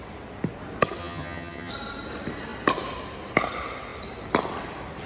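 Pickleball rally: the hollow, perforated plastic ball popping off paddles, about seven sharp pocks at uneven intervals.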